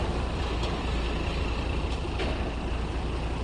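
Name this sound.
boat engine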